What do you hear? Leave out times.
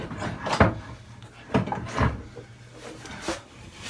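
Irregular metal knocks and clunks as a Citroen C1 gearbox is wrestled up into place by hand, mixed with a man's heavy straining breaths and grunts. It starts quiet.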